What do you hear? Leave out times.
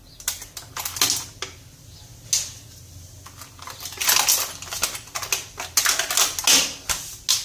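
Clear plastic blister packaging and a paper leaflet being handled.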